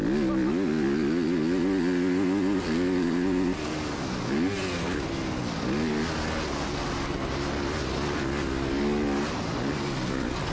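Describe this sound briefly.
Yamaha YZ250F's single-cylinder four-stroke engine under riding load, revving up and easing off again and again as the throttle is opened and closed around the motocross track.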